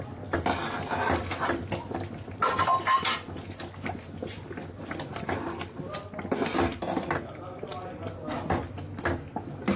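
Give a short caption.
Metal ladle stirring and scraping in a nonstick kadai of boiling liquid as fine grain is sprinkled in, with frequent clinks of metal on the pan.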